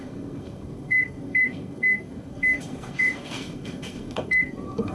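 Panasonic microwave oven's touch panel beeping at each key press: seven short high beeps as the power and time are set and start is pressed. The oven then starts running with a steady hum near the end.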